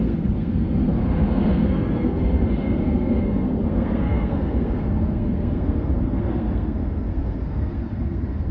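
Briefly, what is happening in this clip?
An airplane's engine noise going by, a steady rumble with a faint high whine that slowly fades away as the aircraft moves off.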